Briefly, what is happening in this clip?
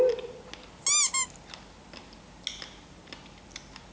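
Someone eating a strawberry dipped in white chocolate sauce.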